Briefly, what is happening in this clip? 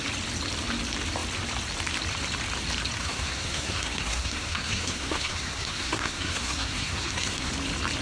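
Steady rain falling, an even hiss with many small drops ticking through it.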